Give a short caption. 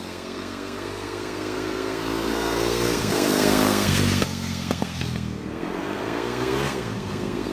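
KTM 450 single-cylinder dirt bike engine in a home-built Power Wheels kart, revving up and down repeatedly as it is driven.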